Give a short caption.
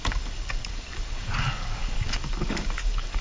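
Irregular light clicks and knocks on a plastic fishing kayak as a freshly landed bass and the child move about on the deck, over a steady low rumble.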